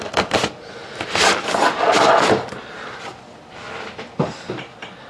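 Hands handling a hockey card box: a few clicks and knocks, then about a second of sliding, scraping rustle as the box is opened out, followed by a few light taps.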